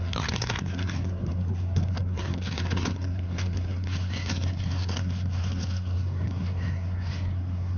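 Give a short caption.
Food wrapping crinkling and rustling in short, irregular crackles while burritos are put together, over a steady low hum.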